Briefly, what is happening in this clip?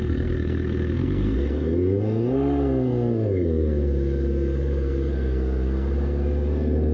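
Motorcycle engine idling steadily.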